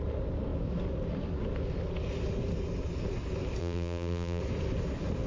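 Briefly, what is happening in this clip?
Wind buffeting the microphone of a camera on a moving mountain bike, over a steady low rumble of knobby tyres rolling on a dirt and gravel forest road.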